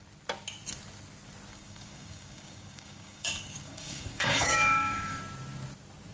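A metal kitchen utensil clanks against a steel dish: a few light taps, then a knock about three seconds in. A louder metallic clank follows a second later, ringing briefly as it fades.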